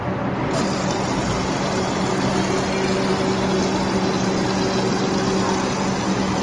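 Automatic-flush ceramic urinal flushing, water rushing steadily down the porcelain; the rush starts abruptly about half a second in, over a steady low hum.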